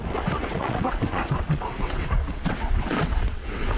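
A giant schnauzer panting close by, with short irregular scuffs of steps on a dirt trail.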